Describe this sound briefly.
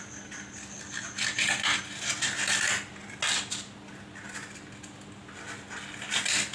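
Paper cupcake liners crinkling and clicking in short irregular bursts as they are pulled apart and pressed into the cups of a metal muffin tin.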